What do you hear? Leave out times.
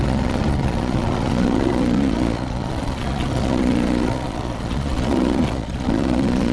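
Suzuki DR650's single-cylinder four-stroke engine running under load off-road.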